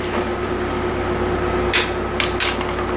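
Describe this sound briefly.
Scattered clicks and knocks of plastic telephone bases and cord plugs being handled and set down on a wooden table, over a steady background hum.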